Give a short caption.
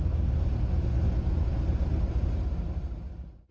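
Piston engine and propeller of a Vans RV light aircraft heard from inside the cockpit, running at takeoff power through the takeoff roll and climb-out.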